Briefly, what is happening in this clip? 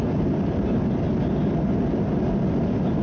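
Airbus A320-214's CFM56 turbofan engines at takeoff thrust during the takeoff roll, heard inside the cabin from a seat over the wing: a loud, steady roar.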